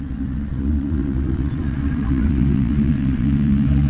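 Low rolling rumble of distant thunder, swelling slightly about a second in.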